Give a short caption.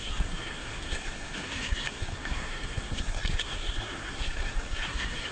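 Kayak paddle strokes through calm water: the blades dip and pull with a rhythmic swish and splash, alternating side to side, with drips between strokes.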